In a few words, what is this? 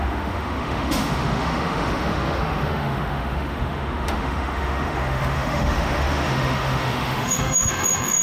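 traffic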